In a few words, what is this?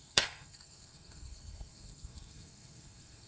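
rifle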